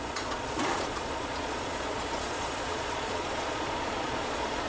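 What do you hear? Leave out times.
Chicken livers and onions sizzling in a frying pan while a metal spoon stirs them, with a few knocks and clinks of the spoon against the pan.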